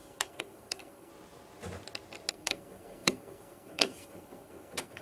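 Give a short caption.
Plastic LEGO bricks being handled and pressed together: irregular sharp clicks and clacks, some much louder than others.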